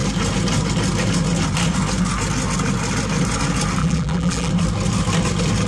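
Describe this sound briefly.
Hand-cranked rotary egg beater churning thick, creamy khichuri in a pot: its gears whirr and the beaters scrape the pot, easing off briefly a few times.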